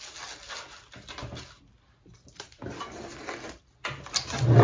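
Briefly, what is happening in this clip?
Crinkle-cut paper shred rustling and crackling as it is pushed down by hand between items packed in a small metal container.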